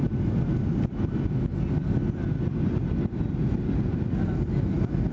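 Steady, loud cabin rumble inside a Boeing 737-800 on final approach with flaps extended: its CFM56-7B engines and the airflow over the airframe, with a faint steady whine above the low roar.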